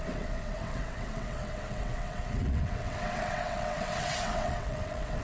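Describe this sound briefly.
Running noise heard inside a passenger car of an ÖBB class 4020 electric multiple unit on the move.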